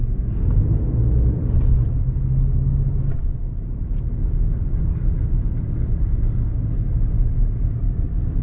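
Ram 3500 pickup's Cummins diesel engine running with a steady low rumble, heard from inside the cab.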